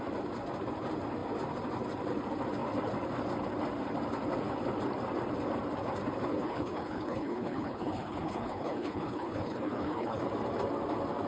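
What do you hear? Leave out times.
Factory machinery running with a steady, continuous mechanical rattle.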